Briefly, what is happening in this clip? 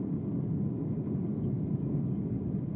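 Steady cabin noise inside a Boeing 747-8 on approach with its flaps extended: engine and airflow noise heard from a seat over the wing, mostly low, with a faint steady whine above it.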